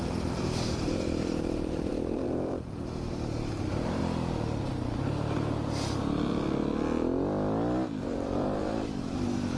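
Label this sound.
motorcycle engine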